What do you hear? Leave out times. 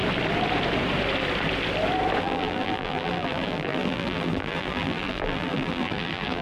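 Steady rain falling.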